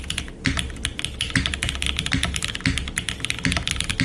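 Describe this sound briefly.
Fast, continuous typing on a custom TKL mechanical keyboard with a polypropylene plate, lubed and filmed Cherry Hyperglide Black linear switches and GMK keycaps.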